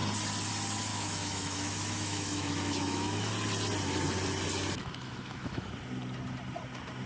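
A heavy tractor-trailer truck's diesel engine running with a steady low drone. About five seconds in, the sound cuts abruptly to a quieter engine running, with scattered knocks.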